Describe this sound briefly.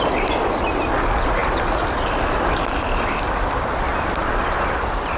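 Steady hiss of rain at an outdoor eagle nest.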